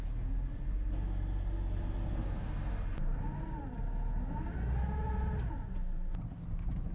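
Boat's outboard motor running under way, its pitch swinging up and down a few times in the middle, with wind buffeting the microphone.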